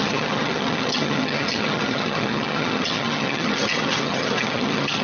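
Eating fried chicken held up to the mouth: biting and chewing, heard as scattered faint clicks and wet mouth noises over a steady low hum.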